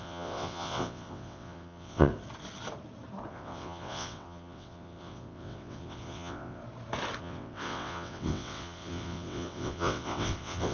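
Unboxing a vacuum-insulated mug: cardboard box and plastic wrapping rustling and crinkling as they are handled, with several sharp knocks, the loudest about two seconds in.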